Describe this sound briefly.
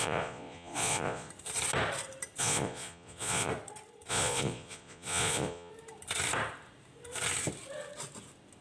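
Cleaver slicing an onion on a wooden cutting board.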